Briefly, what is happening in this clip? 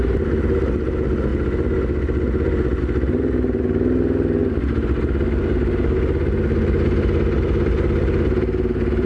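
Aprilia RSV4 Factory's V4 engine, fitted with an SC-Project CRT exhaust, running steadily at low revs.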